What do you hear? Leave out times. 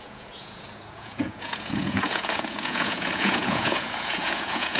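Paper sack of dry concrete mix crackling and rustling as it is lifted and tipped, with the powdery mix pouring into a plastic bucket.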